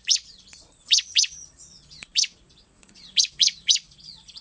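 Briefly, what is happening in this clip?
Bar-winged prinia (ciblek) singing.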